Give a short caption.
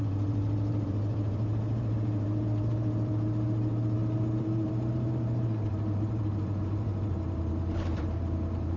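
Steady low drone of a Ford pickup truck's engine and road noise heard from inside the cab while cruising on a highway. The drone drops in pitch in a few sudden steps.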